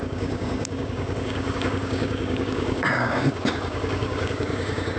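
A 2006 Suzuki SV650's 90-degree V-twin idling steadily with an even low pulse, just before a test ride. Two short noises break in a little after three seconds in.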